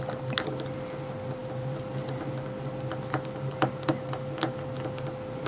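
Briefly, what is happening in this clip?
A lock pick working the pins inside an ASSA Ruko 2 padlock's cylinder.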